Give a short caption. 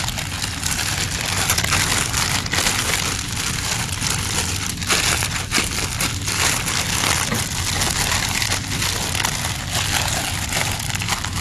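Plastic zip-top bags of rice crinkling and rustling as they are squeezed and kneaded by hand to work food colouring into the rice.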